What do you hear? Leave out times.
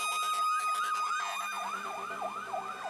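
A fire truck's siren fades and falls in pitch as the truck drives away.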